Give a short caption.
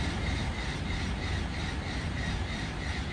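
Tokaido Shinkansen N700-series bullet train passing at speed.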